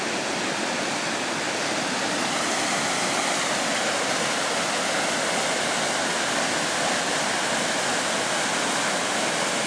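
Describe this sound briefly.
Swollen river in flood pouring over a small rocky waterfall.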